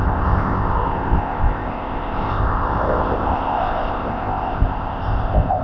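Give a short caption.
Wind buffeting the microphone and tyre and road noise from a bicycle ridden on a paved road.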